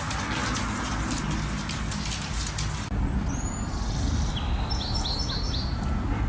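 Crackling clicks for about three seconds. The sound then changes abruptly to a small bird chirping: one high chirp, then a quick run of about four, over a low rumble.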